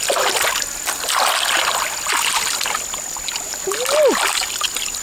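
Hands splashing and scooping in shallow muddy water while searching for crabs, with a few sharp clicks. About three and a half seconds in comes one short call that rises and then falls in pitch, the loudest sound.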